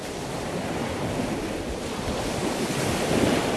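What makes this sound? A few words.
wind noise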